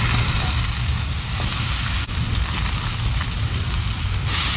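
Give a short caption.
Meat sizzling over charcoal on a grill grate, with a few sharp pops of fat.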